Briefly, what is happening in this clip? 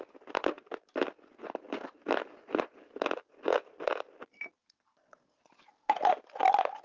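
Pieces of water-soaked Mexican clay pot being chewed close to a clip-on microphone.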